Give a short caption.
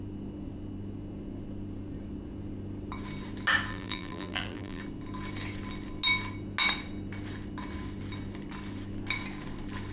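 Metal spoon tossing crisp deep-fried penne pasta in a glass bowl.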